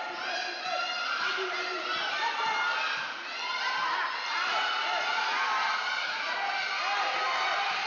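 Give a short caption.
Live courtside sound of an indoor basketball game: many voices from the crowd and players shouting and cheering over one another, with a basketball bouncing on the hardwood.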